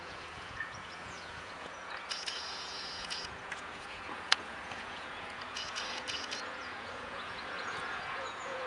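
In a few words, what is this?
birds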